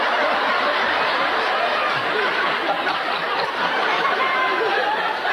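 Studio audience laughing together, a steady wash of many voices.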